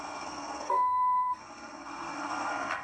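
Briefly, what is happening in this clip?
Hughes 269 light helicopter's piston engine and rotor running steadily at high power as it settles toward a lake, slowed below effective translational lift with no ground effect over the water.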